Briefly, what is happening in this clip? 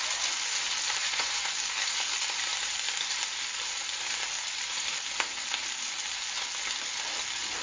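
Poached chicken roulades searing in hot oil in a non-stick frying pan, a steady sizzle as the bottoms seal and brown.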